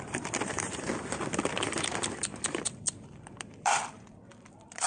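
Plastic cat-food bag crinkling and rustling as kittens nose into it and dry kibble is handled, a dense run of small crackles, then two short louder rustles near the end.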